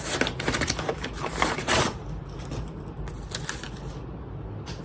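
Brown paper mailer rustling and crinkling as a paperback manga volume is slid out of it, busiest in the first two seconds, then a few brief rustles.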